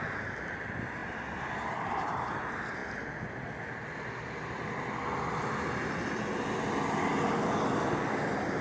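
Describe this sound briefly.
Highway traffic passing close by.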